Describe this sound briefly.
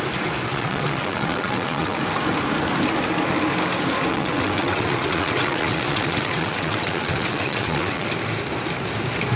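Model freight train running past: a steady rattle of many small metal wheels rolling over the track, with a low hum.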